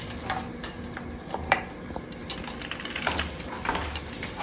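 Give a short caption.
Green-winged macaw handling a hanging plastic ring-and-bead toy: scattered light clicks and clinks of plastic and chain, irregular and spread throughout, with a few soft thumps.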